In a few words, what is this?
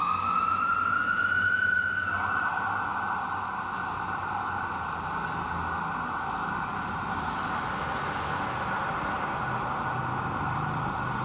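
siren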